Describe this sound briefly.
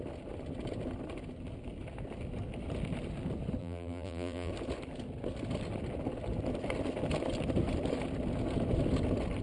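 Wind rushing over the camera microphone and tyres crunching and rattling over rocky dirt as a Trek Remedy mountain bike descends a trail, with frequent small knocks from the bike.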